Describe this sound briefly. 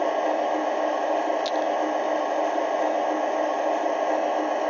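Lionel LionChief GE Tier 4 O-gauge locomotive's onboard diesel sound: a steady engine idle played through its small speaker.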